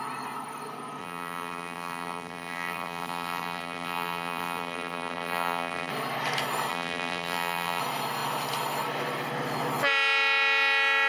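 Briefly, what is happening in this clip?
EMD WDP4D diesel-electric locomotive's 16-cylinder two-stroke engine running as it approaches slowly, growing louder.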